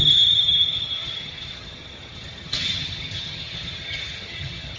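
Volleyball referee's whistle, one short blast lasting under a second, signalling the serve. About two and a half seconds in comes a single sharp smack of a hand striking the volleyball.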